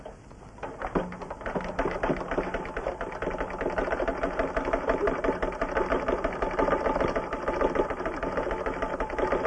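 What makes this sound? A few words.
machine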